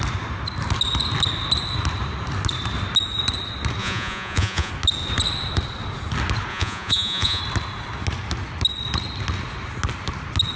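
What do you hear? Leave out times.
Basketball being dribbled on a hardwood gym floor: repeated sharp bounces through the whole drill, with short high squeaks from sneakers gripping and sliding on the floor between them.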